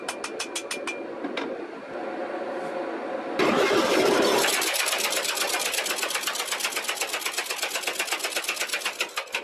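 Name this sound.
power hammer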